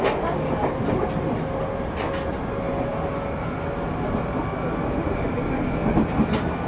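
JR 205 series 600-subseries electric train running between stations, heard from inside the passenger car. A steady rumble of wheels on rail carries a faint tone that slowly rises in pitch, with a few short clicks.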